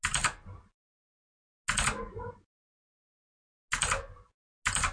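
Computer keyboard keys clicking in four short bursts of a few keystrokes each, with pauses of one to two seconds between them.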